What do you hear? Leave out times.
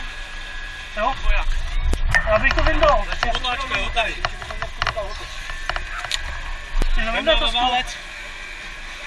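Rescue crew talking intermittently while working on a wrecked car.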